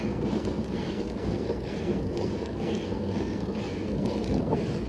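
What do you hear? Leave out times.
Wind rushing over the microphone of a Garmin VIRB action camera on a moving bicycle: a steady, low rumble with no let-up.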